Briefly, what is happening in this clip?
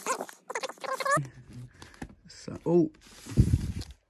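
Vinyl records in plastic sleeves squeaking and rustling as they are flipped through one after another in a crate: a quick run of short, high squeaks.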